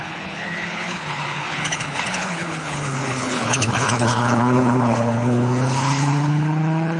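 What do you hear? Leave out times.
Rally car engine sound of the Mitsubishi WRC05, revving up and down through the gears.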